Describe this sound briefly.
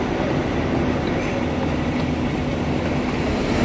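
City street traffic noise.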